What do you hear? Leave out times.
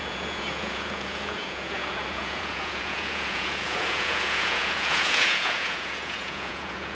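Tracked excavator demolishing a concrete building: its diesel engine running steadily under the grinding and crunching of broken concrete and brick.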